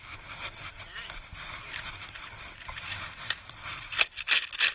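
Small plastic snow shovel scraping and pushing through packed snow, with a quick run of sharp knocks about four seconds in.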